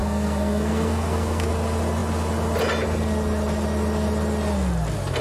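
Electric motor of a remote-control toy tower crane running at a steady pitch, winching its hook line, then slowing with a falling pitch near the end as the control is released. There is one short click about halfway through.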